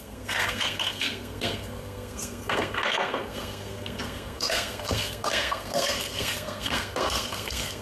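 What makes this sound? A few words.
spoon and bowl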